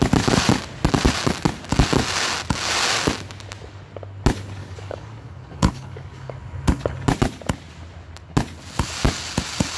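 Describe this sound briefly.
Aerial fireworks shells bursting in a finale barrage.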